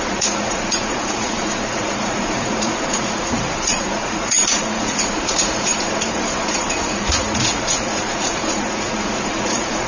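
Wheel pizza cutter slicing crisp roasted chapati rolls on a stainless steel plate, the wheel and its handle clinking against the plate in irregular sharp clicks, the loudest about four and a half seconds in, over a steady low hum.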